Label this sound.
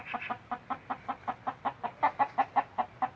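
chicken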